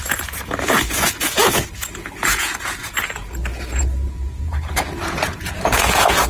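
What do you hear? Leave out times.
Handling of small gear: scraping and rustling as a metal spork is slid into its fabric sleeve.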